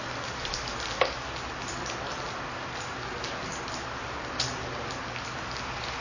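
Pork belly slices (samgyeopsal) sizzling steadily on the hot plate of an electric grill, with a few sharp pops. The meat is frying in rendered fat that the plate does not drain away.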